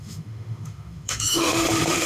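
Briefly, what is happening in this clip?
Sewing machine stitching in two runs of fast, even stitches.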